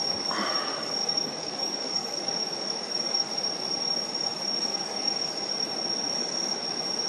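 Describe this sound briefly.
Crickets trilling in one steady, unbroken high-pitched chorus, with a fainter rapid pulsing of other insects above it.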